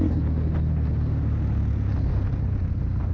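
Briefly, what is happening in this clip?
2004 Yamaha Bear Tracker ATV's single-cylinder four-stroke engine, fitted with an FMF exhaust, running under way on a trail.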